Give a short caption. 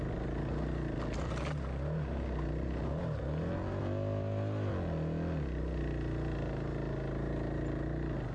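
Off-road motorcycle engine running, its revs rising and falling repeatedly as it is throttled on and off.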